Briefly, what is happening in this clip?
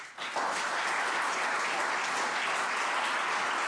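Audience applauding.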